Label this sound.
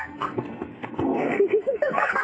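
dog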